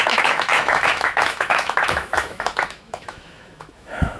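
Audience applause fading away and ending about three seconds in, followed by a single short thump near the end.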